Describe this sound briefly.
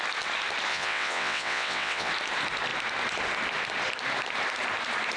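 Audience applauding steadily, a dense patter of many hands clapping in a large hall.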